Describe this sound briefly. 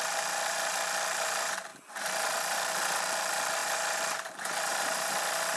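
Usha Stitch Magic electric sewing machine running steadily as it sews a decorative embroidery stitch.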